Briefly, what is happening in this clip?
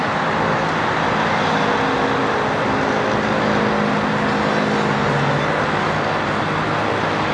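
Concrete mixer truck's diesel engine running as the truck moves off slowly, under a steady rushing noise.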